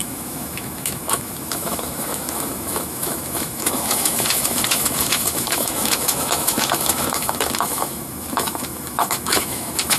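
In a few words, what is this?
wheel nut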